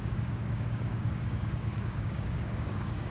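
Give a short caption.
A boat's engine running steadily as the boat moves along the river, a low hum with a steady hiss over it.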